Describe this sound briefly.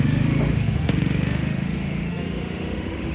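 Motorcycle and car engines running at low revs in slow traffic, a close, steady engine rumble.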